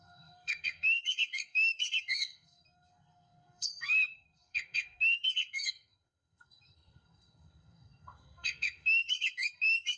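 Oriental magpie-robin singing in three loud phrases of rapid, varied notes, with short pauses between them.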